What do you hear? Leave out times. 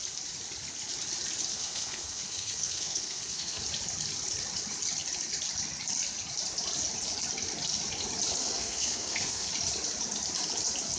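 Heavy, wind-driven rain pouring down in a storm, a loud steady hiss.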